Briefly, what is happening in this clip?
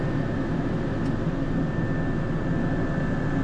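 Pilatus PC-12's single Pratt & Whitney PT6A turboprop heard from inside the cockpit while the aircraft taxis.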